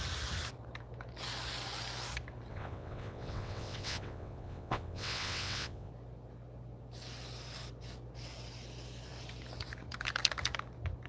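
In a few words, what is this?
spray paint can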